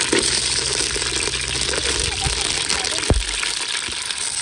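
Steady hiss of rain together with hot palm oil sizzling as sliced red onion drops into the pot. One sharp thump about three seconds in.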